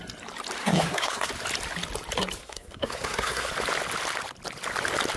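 Water and gravel sloshing in a plastic gold pan as it is shaken and swirled in a shallow stream to wash off the lighter sand, with the stream running around it.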